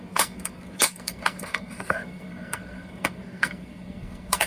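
Sharp, irregular plastic clicks and snaps from an HO-scale Walthers Budd passenger car's body shell as it is twisted and worked against its tabs to pry it open, about a dozen clicks with the loudest about a second in.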